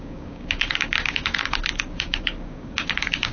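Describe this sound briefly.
Fast typing on an F1-8X custom mechanical keyboard with Krytox-lubed Moondrop linear switches, GMK keycaps and an aluminium plate.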